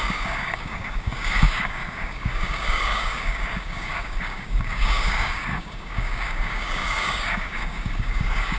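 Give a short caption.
Wind buffeting the microphone of a skier's camera on a downhill run, with the hiss and scrape of skis on packed snow.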